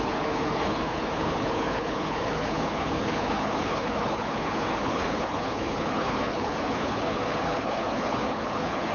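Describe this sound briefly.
Alstom NS-93 rubber-tyred metro train heard from inside the car as it pulls away and accelerates.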